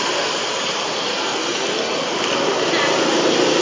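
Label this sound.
outdoor ambience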